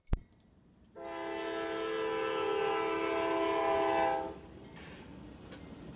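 A sharp click about half a second in, then a CSX GE ES40DC locomotive's multi-chime air horn sounds one long chord for about three seconds and cuts off, leaving the train's steady rolling noise.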